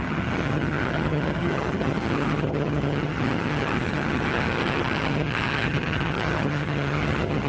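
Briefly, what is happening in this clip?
Road traffic.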